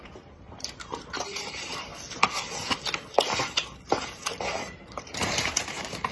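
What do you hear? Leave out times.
Close-up eating sounds of spicy instant noodles: wet slurping of noodles and steady chewing with mouth smacks, as in an ASMR mukbang, with irregular short clicks and rustles.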